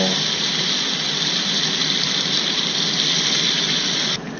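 Hot pot of plov sizzling steadily as water is poured over the rice. The sizzle cuts off abruptly near the end.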